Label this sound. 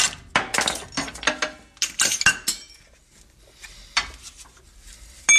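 impact wrench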